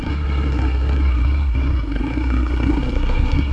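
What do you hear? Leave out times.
Off-road motorcycle engine running on a rough trail climb.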